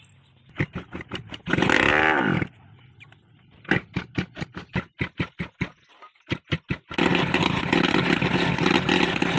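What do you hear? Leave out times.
Yamaha RX100's two-stroke single-cylinder engine being kick-started. It fires and revs briefly with its pitch falling.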